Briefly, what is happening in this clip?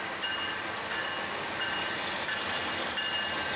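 Freight train rolling past at yard speed, wheels rumbling and clacking over the rails, with a steady high-pitched wheel squeal through the first two-thirds.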